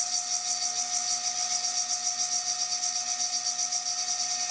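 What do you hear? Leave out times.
CNC milling machine's high-speed spindle whining steadily while its sharp reground cutter engraves the glass of a beer bottle, a high-pitched tone over a hiss.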